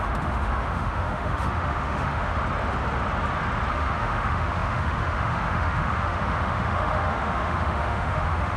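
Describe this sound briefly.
Steady outdoor background noise: an even low rumble with a hiss, with no distinct events.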